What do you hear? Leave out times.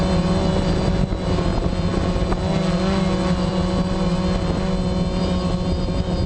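Remote control helicopter's motor and rotor heard close up through a camera strapped to the helicopter: a steady buzzing whine made of several pitches that waver slightly in flight.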